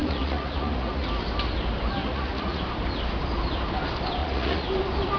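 Birds calling in the background: many short, high, falling chirps, a quick run of repeated notes early on, and a lower call near the end, over a steady faint hum.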